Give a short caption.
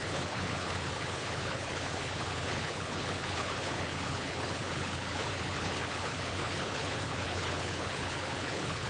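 Steady rushing of water and wind around a moving passenger boat, with a low, even engine hum underneath.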